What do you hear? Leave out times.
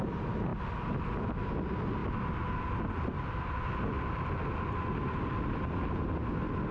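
Wind buffeting the microphone of a camera on a moving electric scooter: a dense, steady rumble.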